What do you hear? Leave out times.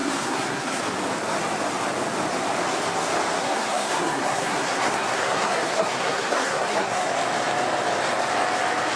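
Several dirt-track race car engines running together around the oval, their overlapping pitches rising and falling as the cars throttle on and off through the turns.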